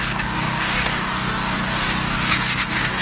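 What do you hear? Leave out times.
Barnacles being scraped off a boat propeller in repeated rasping strokes, over a steady low hum.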